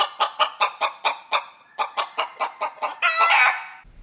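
Quick clucking calls, about five a second, with a short break partway through, ending in one longer, louder squawk.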